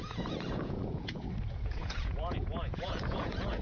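Wind buffeting an open microphone in a steady low rumble, with faint voices in the background.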